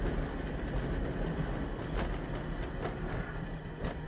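Steady road and engine noise heard from inside a moving vehicle on a wet road. A low hum runs under it, with a few short knocks or rattles; the sharpest comes about two seconds in.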